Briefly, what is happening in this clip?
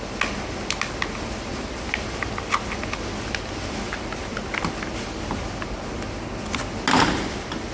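Plastic housing of a failed Jeep TJ steering-column clock spring being pried apart with a screwdriver and pliers. Sharp plastic snaps and cracks.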